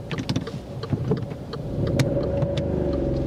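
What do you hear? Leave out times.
Car engine heard from inside the cabin.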